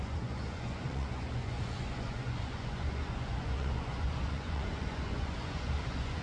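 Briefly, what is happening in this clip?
Wind rumbling on a phone's microphone over a wash of city traffic noise.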